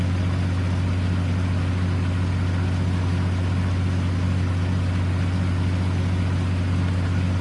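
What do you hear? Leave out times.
Fishing boat engine idling steadily, an even low-pitched running sound that does not change.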